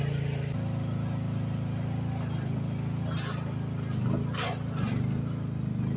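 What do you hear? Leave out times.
Mini excavator engine running steadily as the machine tracks along towing a loaded dump trailer, with a few sharp clanks from the rig over rough ground.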